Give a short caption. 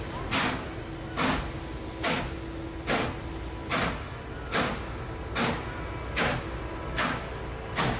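Norfolk & Western 611, a Class J 4-8-4 steam locomotive, exhausting in slow, heavy chuffs as it pulls a heavy excursion train from a crawl, with a steady hiss of steam between beats.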